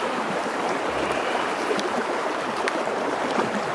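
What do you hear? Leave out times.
Fast, shallow river riffle rushing and splashing close to the microphone.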